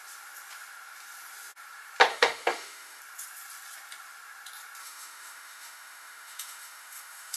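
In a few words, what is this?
paper card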